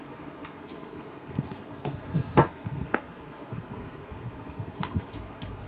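A knife and a wooden stick knocking and scraping against a metal bowl while rice flour is stirred with hot water into dough: a few scattered clicks and knocks, the loudest about two and a half seconds in.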